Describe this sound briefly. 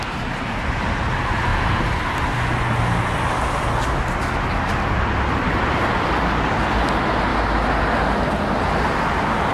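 Road traffic on a city street: cars driving past close by, a steady rush of tyres and engines.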